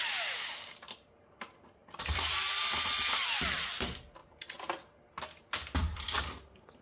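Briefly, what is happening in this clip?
Cordless electric screwdriver running in four short bursts, backing out the screws that hold a Roomba's side-brush gearbox to its plastic chassis. Its motor whine drops in pitch as each burst ends.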